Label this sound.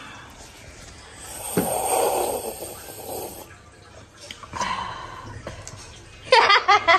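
slurping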